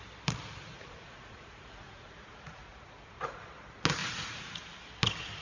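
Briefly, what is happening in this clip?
A basketball bouncing on a hardwood gym floor: sharp, echoing bounces in runs of dribbles with short pauses between them.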